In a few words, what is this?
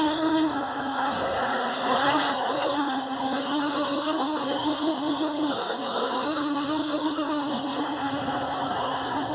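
quadcopter drone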